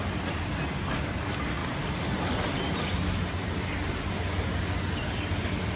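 Car engine idling, a steady low hum, with short high chirps every second or two.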